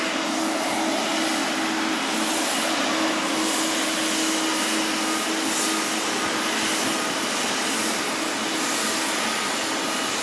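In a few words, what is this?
jet aircraft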